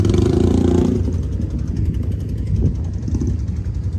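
ATV (quad bike) engines running, a steady low drone that is louder for about the first second.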